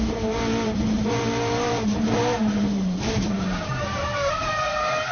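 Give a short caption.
Onboard sound of a Subaru BRZ race car's short-stroke 2-litre flat-four boxer engine with individual throttles and a 4-1 exhaust, heard from inside the cabin.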